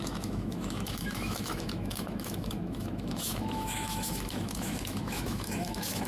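Packaging being handled: crinkling and quick tapping clicks over a steady low hum.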